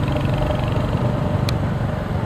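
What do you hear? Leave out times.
Royal Enfield Hunter 350's single-cylinder engine running as the motorcycle rides through city traffic, heard from the rider's seat.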